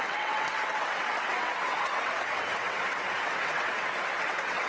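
Steady applause from a large crowd, with a few faint drawn-out tones, such as whistles or voices, over the clapping.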